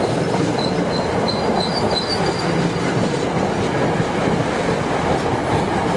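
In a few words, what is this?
train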